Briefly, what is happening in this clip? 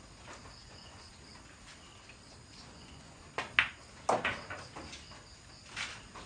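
Pool shot.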